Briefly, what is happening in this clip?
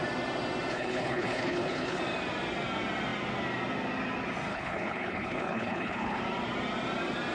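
Clausing Kondia FV-300 mill's spindle running on its variable-speed drive, a machine whine that slides up and down in pitch as the speed is changed.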